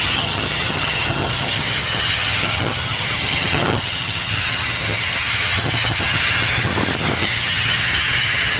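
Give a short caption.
Kaeser M57 diesel-driven portable screw compressor running steadily with a low drone. Compressed air hisses from a hand-held blow lance as it blows dust off the concrete road base before the tack coat, with a thin steady high whistle over the hiss.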